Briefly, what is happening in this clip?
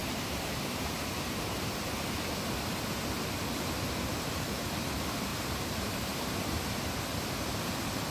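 Small mountain creek cascading over rock ledges and boulders into pools: a steady, unbroken rush of falling and splashing water.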